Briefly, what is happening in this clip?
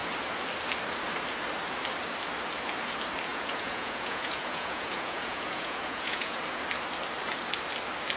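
Steady rain falling on garden foliage.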